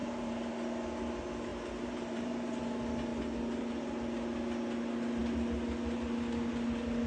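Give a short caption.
Model railway locomotive running on the layout.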